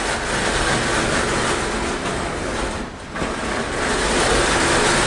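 Fabric curtain being drawn, the cloth sliding with a steady noise. It breaks off briefly about three seconds in, then starts again louder.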